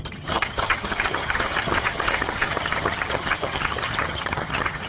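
An audience applauding: many hands clapping together, starting about half a second in and dying down near the end.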